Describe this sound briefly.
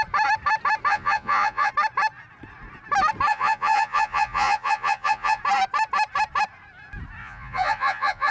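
Goose calling.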